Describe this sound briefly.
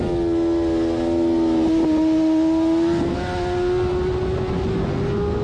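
Sport bike engine at full track pace, heard from the rider's helmet.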